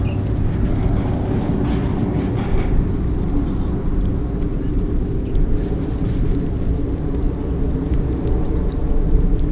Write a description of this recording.
Small fishing port, Small fishing village, dog, bird, Binaural recordings, Sony PCM D100+ Soundman OKM II